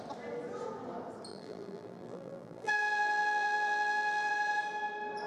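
Basketball arena's scoreboard buzzer sounding one steady, loud blast of about two and a half seconds, starting about two and a half seconds in. Voices murmur in the gym before it.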